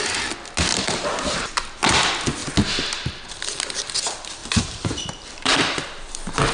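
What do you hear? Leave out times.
Repeated knocks and thuds at uneven intervals, with some crinkling, from heavy cardboard boxes of car wheels being handled and set down.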